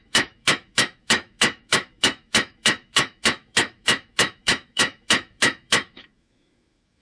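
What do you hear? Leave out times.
Hammer striking a metal bearing drift to drive a stuck ball bearing into a BSA Bantam D3's aluminium crankcase, each blow ringing.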